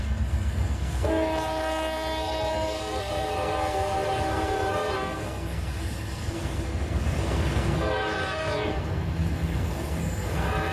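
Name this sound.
train horn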